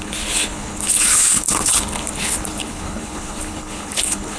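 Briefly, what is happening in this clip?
Close-up chewing and mouth smacking as a person eats a handful of rice and fried vegetables by hand, with many short wet clicks.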